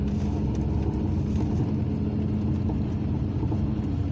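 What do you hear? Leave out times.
Steady interior drone of a Mercedes-Benz O500 RSD coach under way on the highway, heard from inside the passenger cabin: a low engine hum mixed with tyre and road rumble.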